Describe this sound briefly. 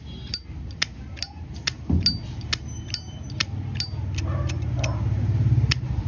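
Brass Zippo lighter lid being flicked open and snapped shut over and over.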